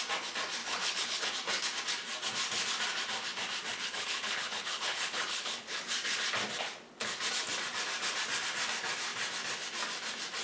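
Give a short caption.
Hand sanding with a sheet of 240-grit sandpaper: continuous rapid back-and-forth scraping strokes over the painted microwave door, scuffing off the old red paint to prepare it for spray paint.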